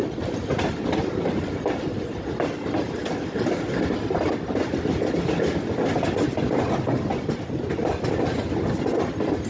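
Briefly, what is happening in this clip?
Moving passenger train heard from a coach doorway: steady wheel-on-rail rumble with a dense, uneven clatter of clicks as the wheels run over rail joints and junction points.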